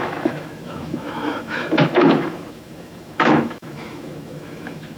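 A door shutting with a short knock about two seconds in, then a softer knock over a second later, against near-silent room tone.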